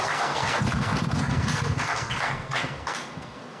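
Audience applauding at the end of a speech, with a low rumble about a second in; the clapping dies away near the end as a man's voice starts.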